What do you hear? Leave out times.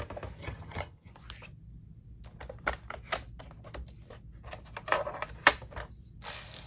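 Paper sheets and small crafting tools handled on a desk and scoring board: rustling and light taps, in short clusters.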